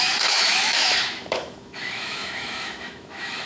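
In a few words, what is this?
toy robot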